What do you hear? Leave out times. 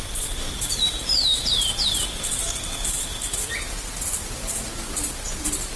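A small wild bird calling.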